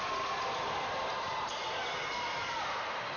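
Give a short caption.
Basketball game in a gym: a basketball bouncing on the court under a steady din of crowd and player voices calling out.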